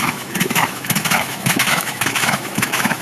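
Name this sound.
horse hooves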